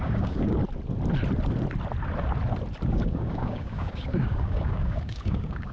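Kayak paddle strokes splashing and dripping in the water, under steady wind buffeting the microphone.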